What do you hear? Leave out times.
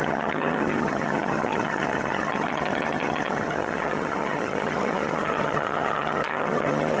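Surface ski lift running at its bullwheel station, a steady mechanical hum.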